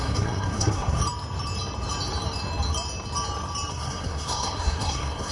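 Metal harness fittings and chains on a team of draft horses jingling and clinking as the horses pull a decorated wagon past over cobblestones. A low rumble runs under it, along with the murmur of a crowd.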